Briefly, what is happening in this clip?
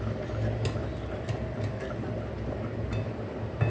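Metal spoon stirring melted butter sauce in a ceramic plate, with light scattered clinks and scrapes of metal on china and a few sharper taps.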